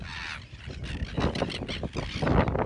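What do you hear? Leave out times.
Greater crested terns calling over and over with harsh, rasping calls.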